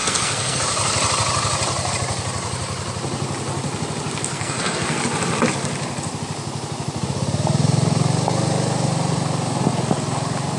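A motorcycle passes at low level and fades away. Later a low engine hum swells and fades over a couple of seconds, with a few faint clicks.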